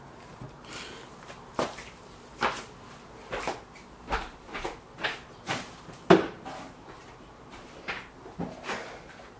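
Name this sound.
intercooler sprayer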